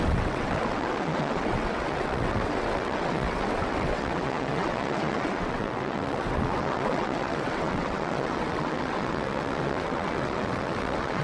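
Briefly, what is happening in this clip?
Shallow river running fast over a rocky riffle, a steady rushing hiss, with a few brief low thumps.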